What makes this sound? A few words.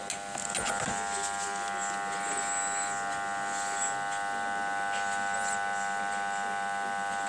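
dishwasher pump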